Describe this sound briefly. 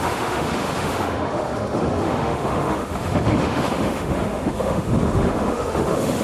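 Wind rushing over the microphone at speed, over a steady road rumble from rolling fast down rough asphalt during a downhill longboard run, with a few brief louder gusts.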